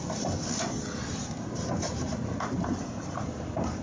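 Dry-erase marker drawing a circle and writing letters on a whiteboard: a run of short, soft rubbing strokes with a few sharper ticks.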